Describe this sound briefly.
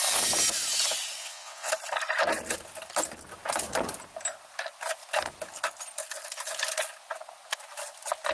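Knocking, creaking and clattering of an old timber window frame being pried apart and pulled out of a brick wall by hand.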